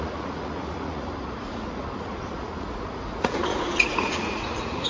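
Hushed tennis stadium, then a point begins: sharp pops of the ball off rackets and the hard court, the first about three and a half seconds in and more in quick succession near the end.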